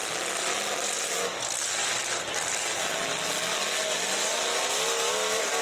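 Demolition derby cars' engines running and revving, the pitch rising and falling from about halfway through, over a steady noisy din.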